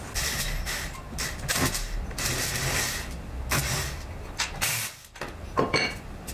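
Cordless drill run in short bursts, backing the screws out of a metal lathe faceplate on the underside of a wooden piece, with handling knocks and a sharper clack about five and a half seconds in.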